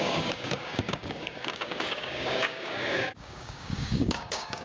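Skateboard wheels rolling on a wooden ramp, with sharp clacks and knocks of the board. About three seconds in, this cuts off suddenly and gives way to quieter scraping and scattered clicks from a snowboard on snow and a rail.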